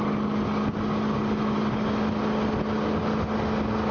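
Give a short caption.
Motorboat engine running steadily at towing speed over the rush of its wake.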